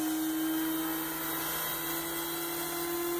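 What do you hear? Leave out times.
AXYZ 6010 CNC router's 5 HP HSD spindle cutting a straight line through a scrap board as the gantry moves along it: a steady whine that slowly rises in pitch, over a constant noisy hiss.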